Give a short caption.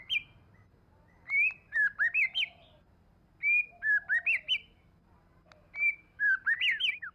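White-rumped shama singing.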